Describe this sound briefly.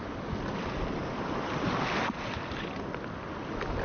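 Small sea waves washing in over a rocky shore right at the water's edge.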